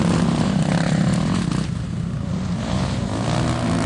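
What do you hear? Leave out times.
Motocross dirt bike engines revving and passing. The pitch glides up and down again and again with throttle and gear changes, and the sound swells loudest several times as bikes come close.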